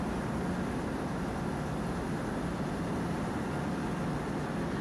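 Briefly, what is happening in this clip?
Tugboat's Niigata marine diesel engine running steadily, a loud, even drone with no let-up.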